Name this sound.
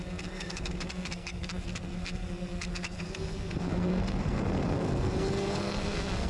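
quadcopter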